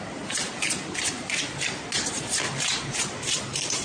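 Tarot cards being shuffled by hand: a run of faint, irregular card flicks and snaps, about three a second, starting about half a second in.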